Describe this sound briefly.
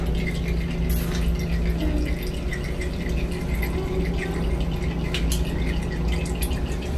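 Hydraulic elevator machinery running: a steady deep electrical hum with a fainter whine above it and scattered light clicks.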